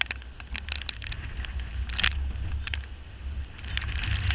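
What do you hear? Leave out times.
Tropical-storm wind buffeting the camera's microphone, rising and falling in gusts, with raindrops ticking and crackling against the waterproof camera housing.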